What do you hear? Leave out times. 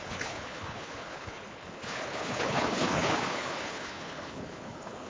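Small sea waves breaking and washing up a sandy beach.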